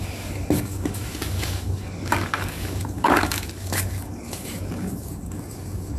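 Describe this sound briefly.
Dry lumps of sand-and-cement mix crumbled by hand in a plastic tub.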